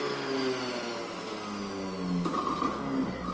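Electric centrifugal juicer running while celery, cucumber and aloe vera are pushed down its feed chute. The motor's whine sinks slowly in pitch as it takes the load, changing about two and a half seconds in.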